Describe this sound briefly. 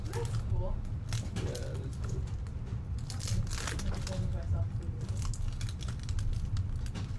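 Cellophane wrapper of a 1981 Topps football cello pack crinkling and crackling as it is worked open by hand, in irregular short crackles.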